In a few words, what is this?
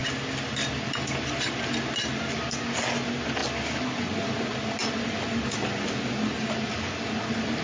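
cutlery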